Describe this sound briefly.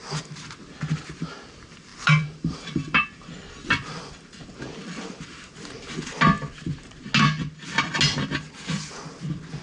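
Steel tire irons clanking and scraping against a steel wheel rim and the mounting stand's centre post as a stiff tractor tire bead is pried over the rim, with irregular sharp metal knocks. Hard breathing from the effort runs between the knocks.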